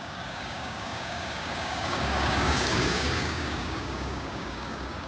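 A car passing on a wet street, its tyre hiss swelling to a peak about two and a half seconds in and fading away, over steady background traffic noise.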